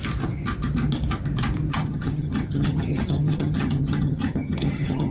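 Screwdriver turning a screw in the metal tray of an electric bakhoor burner: faint, irregular small clicks and scrapes of metal on metal.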